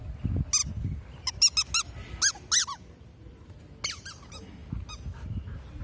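Squeaky toy ball squeaking: about a dozen short, high squeaks in quick runs of two to five, spread over a few seconds and tailing off near the end.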